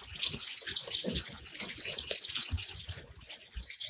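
Oil sizzling and spitting in a cast-iron skillet set over a flaring wood fire, with many small crackles and pops.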